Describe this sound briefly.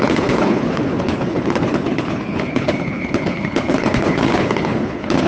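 Fireworks going off: ground fountains and aerial shells give a dense, steady crackling peppered with sharp pops.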